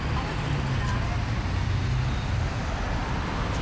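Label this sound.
traffic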